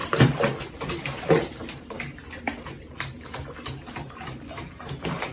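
Water splashing and sloshing in a small bath basin as a wet, soapy cat moves and paws in it, in irregular splashes.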